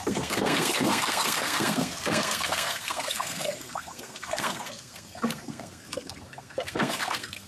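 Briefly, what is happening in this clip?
Shallow water splashing and sloshing in a plastic kiddie pool as a puppy paws and digs at a bocce ball on the bottom, in irregular bouts that swell and fade.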